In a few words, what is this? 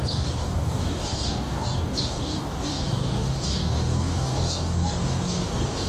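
bird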